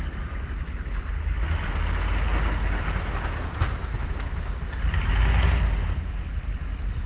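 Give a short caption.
1999 GMC K3500 pickup with a Fisher snow plow, its engine running with a steady low rumble while plowing.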